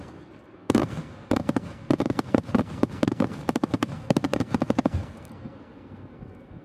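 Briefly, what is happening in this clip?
Aerial fireworks bursting in rapid volleys of many sharp bangs: one dense run of reports, a short lull with a couple of single bangs.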